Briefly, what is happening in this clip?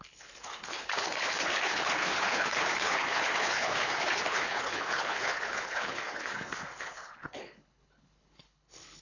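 Audience applause in a lecture hall.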